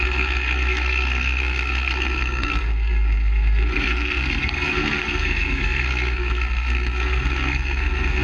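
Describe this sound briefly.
Half-scale dirt late model go-kart's small engine running steadily, heard close from the car's roof.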